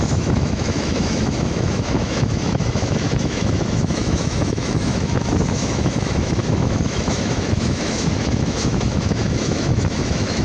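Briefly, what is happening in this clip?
Passenger train running at speed, heard from an open coach window: a steady rush of wheels on the track with faint clicks over the rails.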